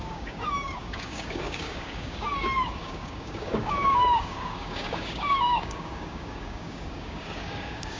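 A bird gives about five short falling calls, a second or two apart, the loudest about three and a half seconds in, over the steady rush of river water.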